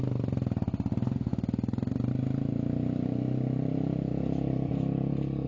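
Motorcycle engine running at a steady low speed, with a rapid, even pulse.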